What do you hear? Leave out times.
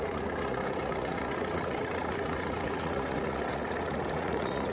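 Vintage tractor engines running steadily at low revs as a grey McCormick-Deering tractor drives slowly close by.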